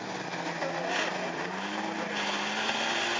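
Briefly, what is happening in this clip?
Several banger race cars' engines running together, a dense mix of notes rising and falling as they rev hard around a dirt oval.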